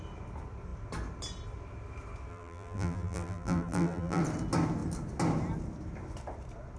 Soundscapes > Other
Dán Tôn Nhà - Rebuild House
Work sound rebuild house. Have people talk too. Record use iPhone 7 Plus 2025.06.03 15:02
construction, drill